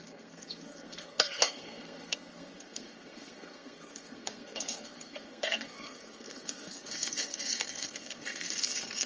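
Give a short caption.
Baking paper crinkling and rustling as it is cut, folded and pressed into a round metal cake tin, with a few sharp clicks and knocks from the tin and scissors.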